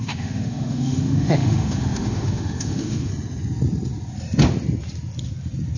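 A road vehicle driving past: a low rumble that swells about a second in and slowly fades. A sharp knock comes about four seconds in.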